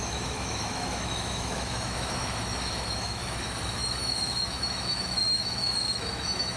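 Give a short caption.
Passenger train running over the rails, heard from aboard: a steady rumble of wheels on track.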